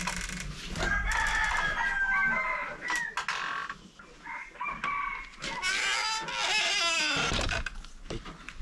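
Rooster crowing, with a sharp knock about seven seconds in.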